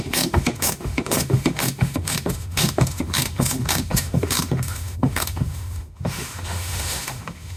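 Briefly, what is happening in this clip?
Ratchet wrench clicking in quick runs as screws are run into the plastic undertray and wheel-arch liner, with a steady low hum underneath.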